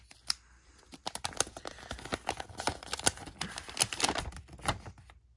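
A folded paper instruction sheet being opened out: crisp paper crinkling and crackling in a quick, irregular run that dies away near the end.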